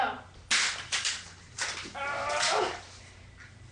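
Metal crutches clashing against each other: a string of sharp clacks, the loudest just under a second in, with yelling in between.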